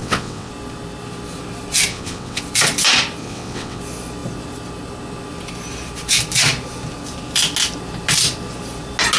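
Kitchen knife cutting a Korean radish on a plastic cutting board: about ten separate sharp knocks and taps, some in quick pairs.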